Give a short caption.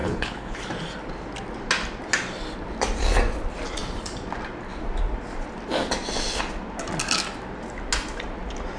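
Two people eating rice and curry by hand from stainless steel plates: irregular small clicks, scrapes and wet smacks of fingers and food against the metal plates, with chewing.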